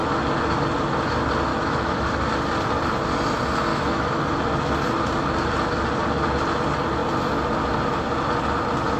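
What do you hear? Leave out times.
Steady background rumble with a constant hiss, even throughout, with no distinct events.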